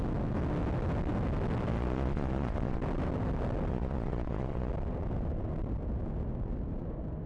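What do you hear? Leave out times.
Suzuki GSX-R1000 inline-four racing motorcycle engine running hard, buried in a loud rushing noise.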